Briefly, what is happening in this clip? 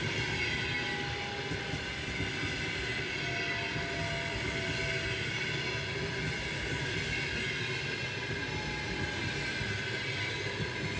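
A long train of passenger coaches rolling steadily past, wheels running on the rails, with faint high steady ringing tones over the rolling noise.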